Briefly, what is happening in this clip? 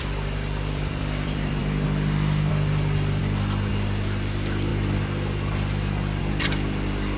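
A steady low machine hum made of several even tones.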